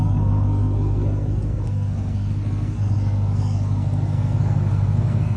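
Straight-piped 2023 Dodge Charger SRT Hellcat Redeye Jailbreak's supercharged 6.2-litre Hemi V8 idling steadily.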